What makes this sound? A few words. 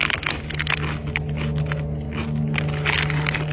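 candy wrapper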